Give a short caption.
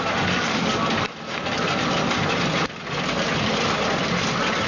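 Plastic mahjong tiles clattering and clicking almost without pause as they are handled on an automatic mahjong table.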